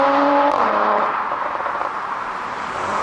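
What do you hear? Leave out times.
Mercedes-AMG C43's twin-turbo V6 through an ARMYTRIX valved exhaust: several quick free revs.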